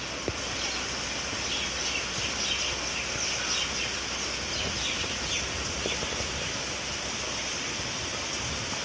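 Steady rush of flowing river water, with faint short high chirps scattered through it, mostly in the first half, and a small click about half a second in.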